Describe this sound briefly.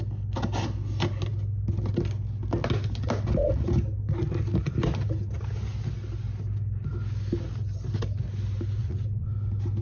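A knife slicing along the packing-tape seams of cardboard boxes: a series of short scraping and rustling cuts with pauses between them.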